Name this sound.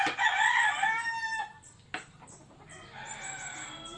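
rooster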